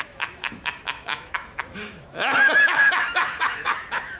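A man laughing hard in rapid staccato "ha"s, about five a second, swelling into a louder, longer laugh a little past halfway: the J. Jonah Jameson laughing meme.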